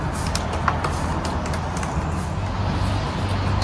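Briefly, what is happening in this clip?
Small mechanical clicks and rattles from hands working on the scooter's parts.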